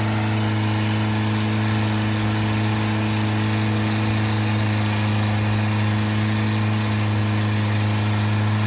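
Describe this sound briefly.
Long-tail boat's tiller-mounted car engine, exhausting through a short open pipe, running at a steady, unchanging speed while driving the boat at pace, over a steady rush of spray.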